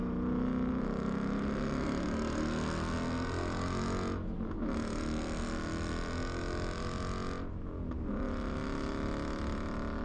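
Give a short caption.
Ford Mustang engine heard from inside the cabin under hard track driving, its note rising and falling with throttle and shifts.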